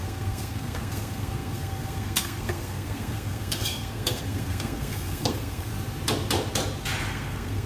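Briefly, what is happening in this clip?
A metal ladle stirring and scraping in a large steel wok.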